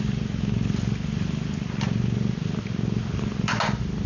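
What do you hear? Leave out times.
A queen cat in labour purring steadily.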